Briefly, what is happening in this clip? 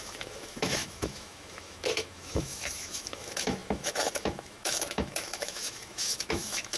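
Hockey trading cards being flipped and shuffled by gloved hands: faint, scattered clicks and flicks of card stock.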